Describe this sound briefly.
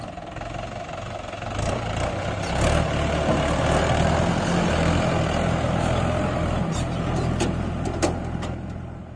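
Heavy diesel engine running under load.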